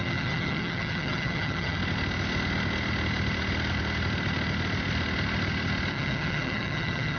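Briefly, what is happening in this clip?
Paramotor trike's propeller engine idling steadily, cleared for takeoff but not yet throttled up.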